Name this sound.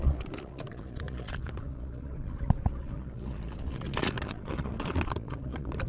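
plastic bag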